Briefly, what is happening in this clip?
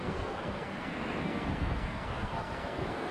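Small waves washing in and out on a sandy shore, a steady hiss of surf.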